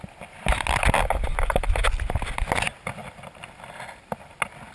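Rumbling, rustling noise on an action camera's microphone, loud for about two seconds and then dying away, with a couple of sharp clicks near the end.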